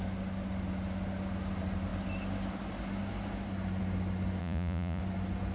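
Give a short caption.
Heavy earthmoving machine's diesel engine running steadily: an even, low drone that holds its pitch with only slight rises and falls.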